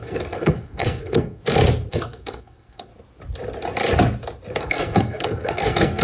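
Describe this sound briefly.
Odhner Model 8 pinwheel arithmometer being worked by hand, all metal clicking and ratcheting. A few clicks come first.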